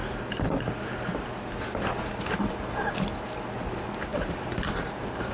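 Raw onion slices being pushed by hand into the neck of a glass jar packed with peppers and pineapple: a few faint squeaks, creaks and light taps of onion against glass.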